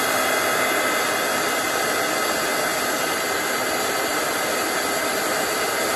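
Embossing heat tool running steadily, blowing hot air to melt white embossing powder on stamped snowflakes.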